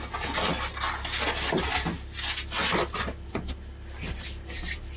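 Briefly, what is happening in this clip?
Irregular rubbing and rustling of objects being handled, in scratchy bursts.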